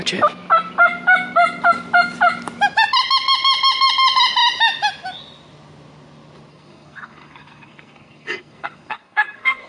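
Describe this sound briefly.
Turkey calling: a run of yelps.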